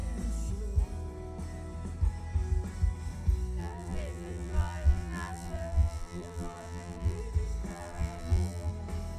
berlin, strasse des - we are heros
surprise for many youngsters at the demo: famous german band Wir Sind Helden gives short beneficial concert